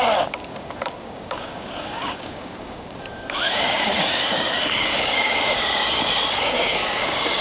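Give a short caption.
Tamiya radio-controlled Humvee's electric motor and gearbox whining as it drives through snow, the pitch rising and falling with the throttle.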